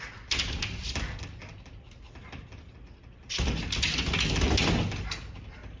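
A Rottweiler pawing and jumping against a glass sliding door to be let in, rattling and thumping it in two bouts: one about half a second in, and a louder one about three and a half seconds in.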